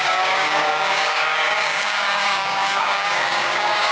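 Stock car engines running at speed as several race cars circle the oval: a steady drone whose pitch shifts slightly as the cars go round.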